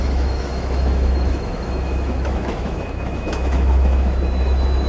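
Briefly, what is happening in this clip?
Subway train running, heard from inside the car: a steady low rumble under rail noise, with a faint thin high whine.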